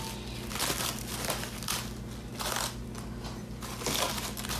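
Plastic cling wrap crinkling in irregular bursts as it is pulled and stretched over a bowl and pressed down around the rim.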